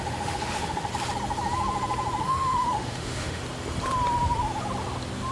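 Eastern screech owl calling: a long, even trill held at one pitch that stops about two and a half seconds in, then a shorter wavering call that slides down in pitch, and a brief call near the end.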